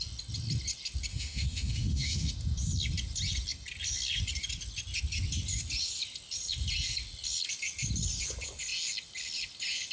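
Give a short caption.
A dense chorus of insects chirping and trilling rapidly and without a break, with a steady high whine over it. Uneven low rumbling comes and goes underneath.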